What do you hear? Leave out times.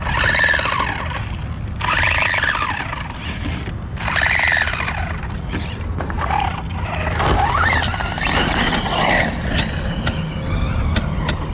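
Brushless electric motors of Traxxas Slash 2WD VXL radio-control trucks whining in a series of short bursts, the pitch rising and falling with the throttle.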